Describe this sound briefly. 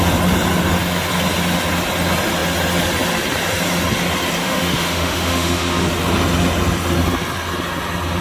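Kubota DC-105X combine harvester's diesel engine running steadily, a deep even hum under a broad mechanical rush of machinery noise.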